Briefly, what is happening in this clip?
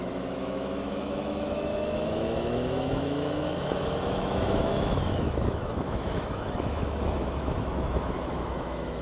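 Motorcycle engine and wind rush as heard from a rider's helmet camera.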